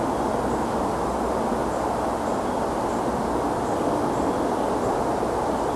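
Steady, even rushing background noise with nothing standing out.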